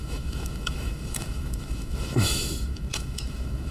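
Handling noise from rigging a fishing rod and reel: a few small clicks, then a sharp click just after three seconds followed by a lighter one. About halfway there is a short falling breath or grunt.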